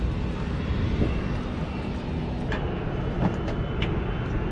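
Steady low rumble of outdoor flight-line noise, with a few sharp knocks in the second half from boots on the fighter's metal boarding ladder.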